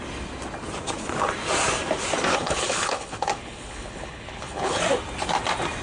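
Paper rustling and scratching as a sketchbook is shifted and handled on the lap, in scratchy swells with a few small sharp clicks, mostly in the middle and near the end.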